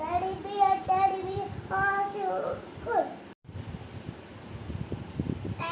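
A young child singing a few held, steady notes for about three seconds. After a short break come quieter small knocks and handling noises.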